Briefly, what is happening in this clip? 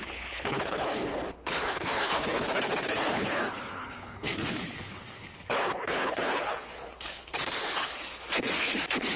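Heavy, near-continuous gunfire: overlapping rifle shots and machine-gun bursts with hardly a pause.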